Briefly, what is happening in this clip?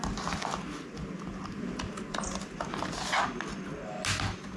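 Irregular clicks and snaps as a replacement Lenovo ThinkPad T480 keyboard is pressed down into the laptop's frame with fingertips and a screwdriver tip, seating it firmly; about eight separate clicks, spaced unevenly.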